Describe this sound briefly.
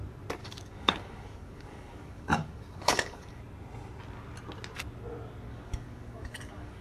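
Old rusted steel garage-door safety-sensor bracket clicking and rattling as it is turned off its bolt by hand, the bolt freed with penetrating oil.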